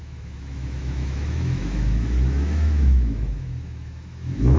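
Suzuki Swift engine, fitted with a full aftermarket exhaust system, revved while parked: the revs swell over about three seconds and fall back, then a short sharp blip near the end. An iForce throttle controller is plugged in, and the engine picks up revs quickly and lightly on a light press of the pedal.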